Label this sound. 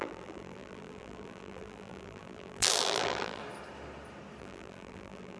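pistol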